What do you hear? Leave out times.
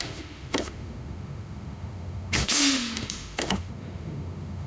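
.30 caliber PCP air rifle shots whose slugs hit coins and ricochet off them.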